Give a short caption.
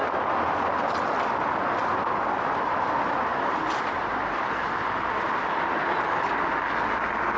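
Outdoor street ambience.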